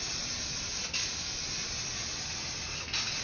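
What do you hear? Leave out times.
Aerosol spray-paint can spraying a steady hiss of paint onto a steel truck frame in long passes.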